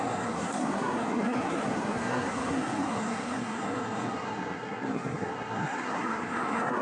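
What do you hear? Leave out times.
Road traffic: cars passing on a multi-lane road, with a steady engine hum.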